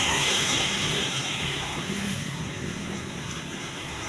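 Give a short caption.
Road traffic noise.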